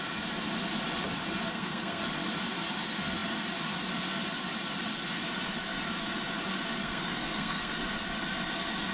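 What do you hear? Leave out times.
Steady hiss of steam from a BR Standard Class 7 'Britannia' Pacific steam locomotive, with no exhaust beat.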